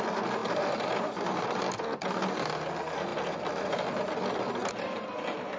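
Silhouette Portrait 3 sticker cutter at work: its motors whir as the blade carriage moves and the rollers feed the sheet, the low whine stepping in pitch as the moves change, with a few sharp clicks.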